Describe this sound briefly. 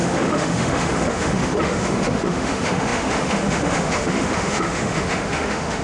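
A steam-hauled passenger train, Bulleid West Country Pacific 34028 'Eddystone' and its coaches, drawing away over pointwork, with steam hissing and the wheels clicking over the rail joints.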